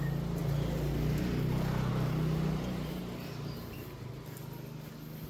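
A motorcycle engine going past in the lane, growing louder to a peak about one and a half seconds in and then slowly fading.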